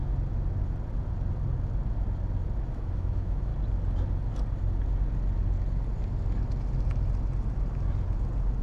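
Steady low rumble of vehicle engines and traffic around a truck-stop fuel station, with a few faint clicks midway.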